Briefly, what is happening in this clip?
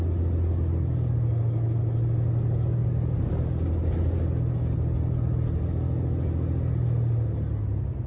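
Cabin noise aboard a New Flyer Xcelsior XDE60 diesel-electric hybrid articulated bus driving along: a low drivetrain hum over road rumble.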